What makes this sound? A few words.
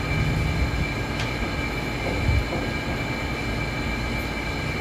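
machine hum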